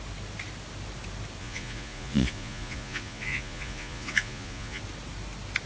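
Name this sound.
marker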